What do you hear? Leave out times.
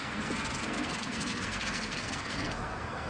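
Paper towel rubbing and scrubbing around the gasket groove of an aluminium BMW M54 oil filter housing, wiping out old oil residue, with a few faint ticks of handling.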